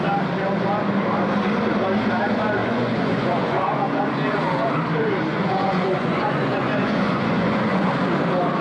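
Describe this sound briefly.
A pack of saloon stock cars racing, many engines revving at once over skidding tyres, as one continuous mix of engine and tyre noise.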